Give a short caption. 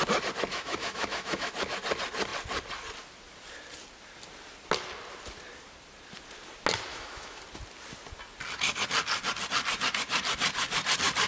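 Folding hand saw cutting through a snow-covered log in quick, rhythmic back-and-forth strokes.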